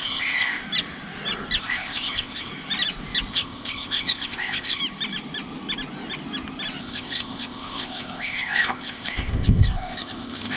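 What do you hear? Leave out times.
Many small birds chirping and calling densely and steadily.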